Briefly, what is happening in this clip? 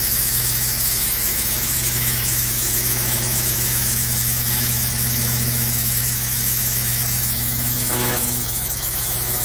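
Pressure washer running steadily: a constant low hum from its motor and pump under the hiss of the high-pressure water jet striking concrete.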